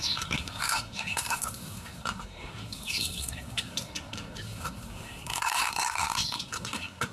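Sugar-coated chocolate buttons clicking and rattling as a small plastic candy bottle is handled and opened and the candies are tipped into a hand. About five and a half seconds in, a louder rattle of about a second as the candies pour into a small jar.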